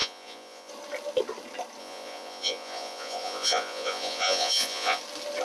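Oil crackling and spitting in a pot as pieces of salted egg yolk fry with ginger and garlic, while chopsticks stir them. The crackles are sparse at first and come thicker from about three and a half seconds in.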